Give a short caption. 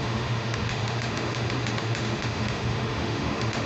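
Light plastic clicks and taps as hard plastic fashion dolls are handled and walked on a tabletop: a single click.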